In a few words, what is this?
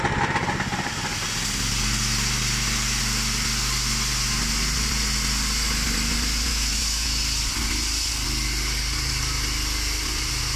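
sawmill engine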